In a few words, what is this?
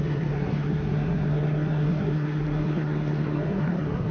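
vehicle engine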